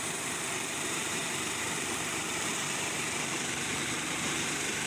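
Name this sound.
flour mill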